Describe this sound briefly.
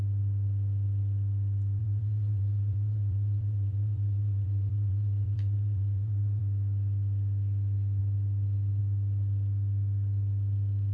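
Loud, steady electrical hum.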